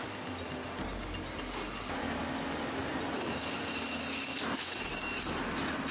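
Pallet strapping machine (Kemapack RP-2100) starting its cycle as the strap lance drives out under the pallet: a motor hum with a high whine that comes in about one and a half seconds in and again in the middle, over a steady background noise.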